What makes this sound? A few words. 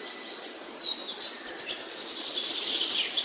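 birds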